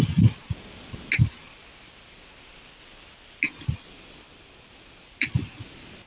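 Handling noise from a device picked up over a video-call microphone: a few low bumps at the start, then three sharp clicks, each followed by a dull knock, about two seconds apart.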